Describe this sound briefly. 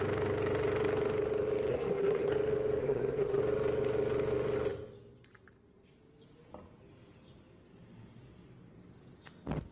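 Electric meat grinder motor running with a steady hum as it forces bar soap through the cutting plate.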